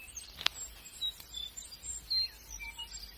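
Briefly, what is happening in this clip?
Small birds chirping and calling on and off over a steady low outdoor rumble, with a few sharp clicks.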